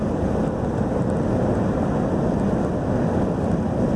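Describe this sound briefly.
Steady rush of road and wind noise inside a car cruising at highway speed.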